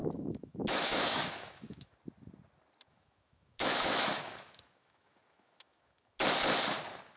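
Three semi-automatic shots from an AR-15 rifle, fired slowly about three seconds apart, each a sharp crack with a ringing tail that dies away over about a second.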